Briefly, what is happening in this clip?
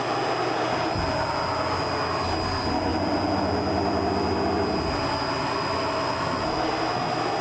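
Fryer MC60 vertical machining center running: a steady mechanical hum with a constant high-pitched whine as its table traverses under the spindle.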